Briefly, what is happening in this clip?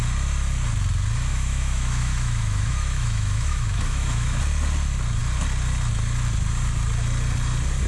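A vehicle engine running under load, its revs rising and falling, over a heavy low rumble.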